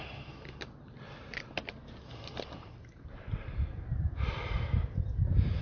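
A hiker breathing hard while walking, with two long, hissy breaths, a few light clicks and wind rumbling on the microphone in the second half.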